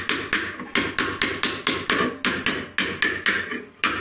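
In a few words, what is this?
hammer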